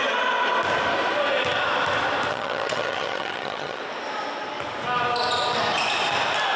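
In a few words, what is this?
sports hall crowd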